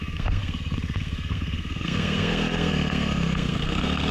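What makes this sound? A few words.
dirt bike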